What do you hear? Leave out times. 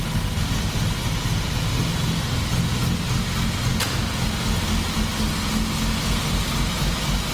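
1991 Rover Mini Cooper's four-cylinder engine running at idle just after starting, its low, pulsing rumble echoing off the concrete of a parking garage.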